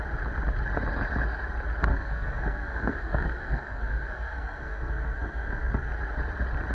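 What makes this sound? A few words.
wind noise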